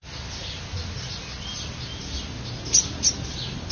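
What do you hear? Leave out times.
A caged brown-throated sunbird (sogon) singing vigorously.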